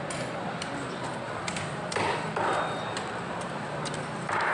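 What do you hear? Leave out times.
Heavy cleaver chopping through a large mahi-mahi's backbone onto a wooden chopping block.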